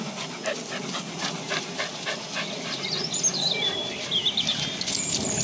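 A springer spaniel panting quickly, about three breaths a second.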